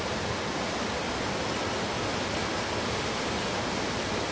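Small waterfall rushing steadily into a pool: an even, unbroken hiss of falling and splashing water.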